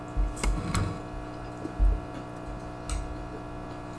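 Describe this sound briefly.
Close-miked chewing of a big mouthful of pad thai rice noodles: scattered soft wet mouth clicks and a few low thumps.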